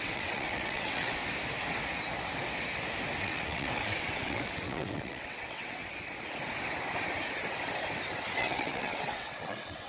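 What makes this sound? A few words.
passenger train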